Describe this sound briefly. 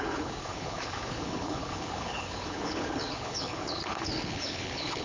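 A bird calling in the background.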